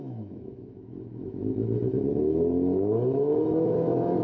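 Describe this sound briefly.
Kawasaki Z800's inline-four engine revved through a Lextek OP1 aftermarket silencer.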